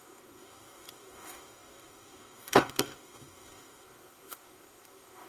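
Electrical tape and small parts being handled on a tabletop: a few light clicks and taps, with two sharp clacks close together about three seconds in.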